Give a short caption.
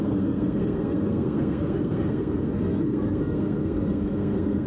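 Steady cabin drone of a jet airliner on its descent to land, heard from inside the passenger cabin: engine noise and rushing air, with a few steady hums beneath the roar.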